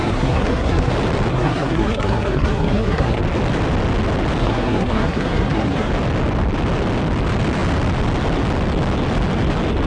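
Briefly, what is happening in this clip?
Wind rushing and buffeting on the microphone of a moving open vehicle, over the steady sound of its engine.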